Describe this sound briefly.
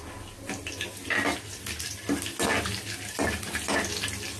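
Tempering seeds and fresh curry leaves frying in hot oil in a kadai: scattered sharp pops and clicks over a soft sizzle.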